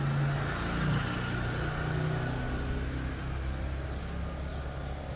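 A low engine hum, steady with its pitch shifting a little.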